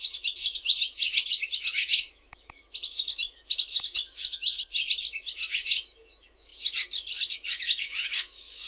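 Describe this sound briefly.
Barn swallows singing: bouts of rapid twittering warbles and rattles broken by short pauses.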